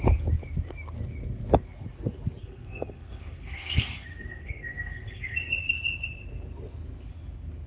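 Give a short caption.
Birds chirping in short, scattered high notes.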